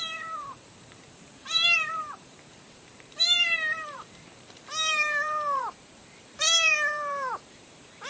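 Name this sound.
kitten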